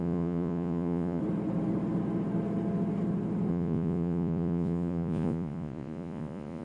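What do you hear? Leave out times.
Isuzu Erga Mio city bus's diesel engine heard from inside the bus as it pulls away.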